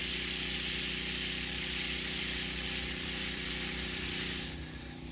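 Handheld wire-feed laser welder laying a bead on a steel corner joint: a steady hiss over a steady machine hum, cutting off about four and a half seconds in when welding stops, leaving a quieter hum.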